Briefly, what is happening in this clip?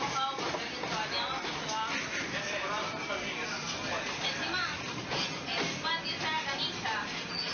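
Train rolling along metre-gauge track with a steady rumble, with indistinct voices talking over it.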